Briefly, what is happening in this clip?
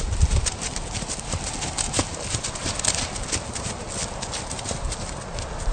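Morgan/Welsh pony mare's hoofbeats thudding on turf as she trots and canters under a rider.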